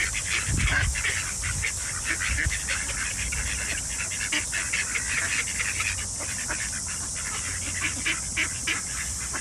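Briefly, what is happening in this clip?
A flock of mallards and white domestic ducks quacking and chattering without pause, many calls overlapping. Under the calls runs a steady high hiss, with bouts of low rumble now and then.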